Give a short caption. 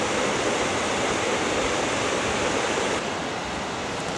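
Steady rushing of water from a mountain river and a hot-spring geyser's jet of spray.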